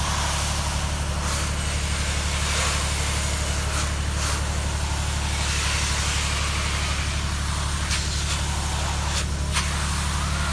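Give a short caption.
The engine-driven pump of a soft-wash rig running steadily at an even speed, with a rushing hiss over it that swells and fades.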